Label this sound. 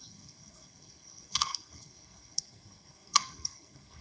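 spoon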